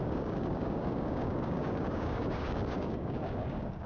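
Wind buffeting the microphone of a camera mounted on the outside of a car, heard as a loud, steady rush of noise.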